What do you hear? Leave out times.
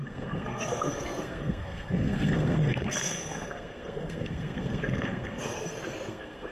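Sound picked up by a camera under water: irregular bubbling and rushing water noise as it moves about, over a faint steady hum.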